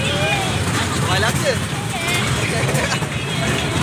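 Fairground ride running with a steady low rumble, under a hubbub of riders' voices and shouts.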